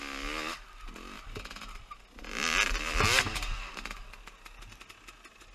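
Dirt bike engine revving in two throttle bursts as it rides up a grassy slope, the second louder, with the engine note rising and falling; between and after the bursts it runs low with irregular clicks and rattles.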